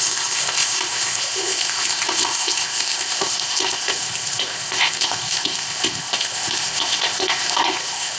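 Beaten eggs poured into a hot pan of oil-fried onions and chilli chutney, sizzling with a steady hiss, while a spoon scrapes the egg out of a plastic bowl with many short clicks and crackles that come more often in the second half.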